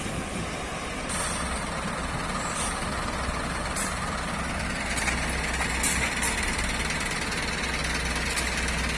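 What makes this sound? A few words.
truck engine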